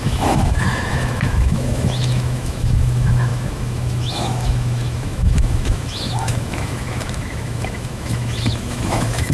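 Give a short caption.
Mustangs walking about on packed dirt: scattered dull hoof steps with a few sharper knocks, over a steady low hum.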